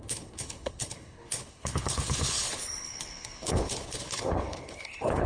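Typewriter keys striking as a date is typed out: scattered clicks, then a quick run of strikes. From about three and a half seconds in come three heavy, deep thuds, a little under a second apart.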